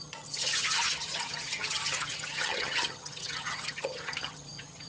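Sugar syrup being poured from a pitcher into a larger pot, a splashing liquid pour that starts about half a second in and tapers off after about four seconds. Crickets chirp faintly and steadily underneath.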